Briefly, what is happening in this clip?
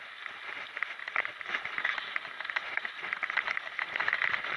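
Mountain bike riding fast over a dirt singletrack: a dense, irregular clatter of small knocks and rattles from the bike over the rough ground.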